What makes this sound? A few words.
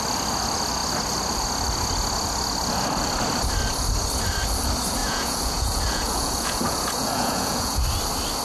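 insects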